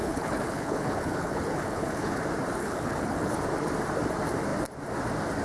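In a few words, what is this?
fire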